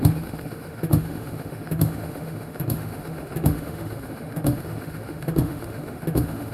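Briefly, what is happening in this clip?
Miniature single-cylinder hit-and-miss water-cooled model engine running.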